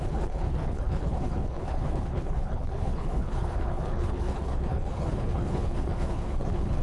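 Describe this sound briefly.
Semi truck's diesel engine and tyre noise droning steadily inside the cab while cruising at highway speed, a low rumble with a faint steady hum above it.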